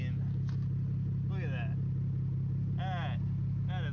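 Ford Taurus SHO's twin-turbo 3.5-litre EcoBoost V6 idling steadily just after startup, heard at the tailpipes through a new custom stainless rear X-pipe exhaust. The low exhaust note stays even throughout.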